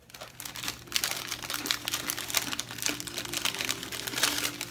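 Packaging crinkling and crackling as it is handled close to the microphone, dense irregular crackles over a faint steady hum.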